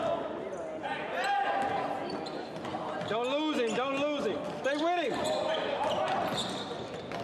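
Voices of spectators and players calling out in a gymnasium during a basketball game, with a run of loud rising-and-falling shouts about halfway through. A basketball bounces on the hardwood court underneath.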